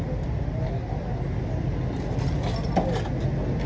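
Steady low rumble of street traffic with faint background voices, and one sharp click about three seconds in.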